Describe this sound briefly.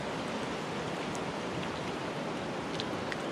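Fast-flowing river rushing over rocks and riffles: a steady, even rush of water.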